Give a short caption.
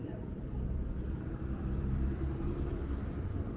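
Roadside traffic: a steady low rumble of engines.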